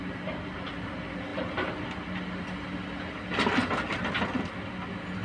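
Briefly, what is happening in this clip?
Kobelco long-reach hydraulic excavator working: its diesel engine drones steadily, swelling and easing with the hydraulic load, while the bucket digs, swings and dumps soil.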